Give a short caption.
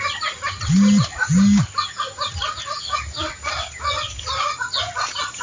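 Chickens clucking faintly and steadily, with a rooster crowing.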